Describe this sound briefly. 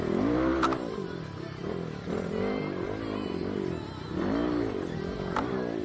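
Dirt bike engines revving up and down again and again, several overlapping.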